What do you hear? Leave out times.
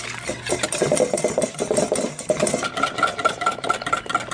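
Wire whisk beating egg yolks in a stainless steel bowl, a fast run of light metallic clicks and scrapes, as hot cream is whisked in to temper the yolks so they don't cook.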